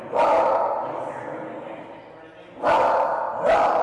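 Dachshund–pitbull mix barking sharply at an approaching person: one loud bark about a third of a second in and two more near the end, each with a short room echo. The barking is fear aggression, as the trainer reads it: the dog is scared and barks to keep people away.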